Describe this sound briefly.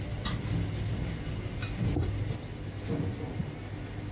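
A Chinese cleaver cutting marinated goose on a cutting board, giving a few separate knocks.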